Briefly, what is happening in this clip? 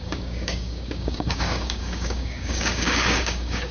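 Paper McDonald's bag crinkling and rustling in short scattered clicks as a cat pushes its head around inside it.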